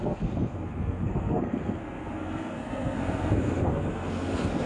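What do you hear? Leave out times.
TransPennine Express Class 185 diesel multiple unit running along the platform close by: wheels clicking over the rail joints and the underfloor diesel engines running, growing louder as the cars pass.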